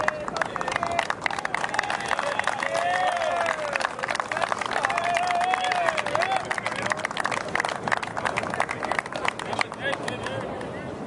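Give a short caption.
A small crowd applauding.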